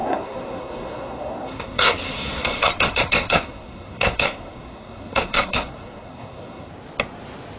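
Thin metal spatula clicking and tapping against the plate as wet sword-hardening clay is worked on it. There is a quick run of about six clicks, then clicks in pairs and threes, and a soft scrape near the end.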